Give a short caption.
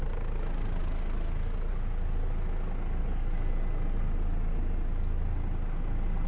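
Helicopter running steadily, heard from inside its cabin: a constant loud rotor throb with a high turbine whine over it.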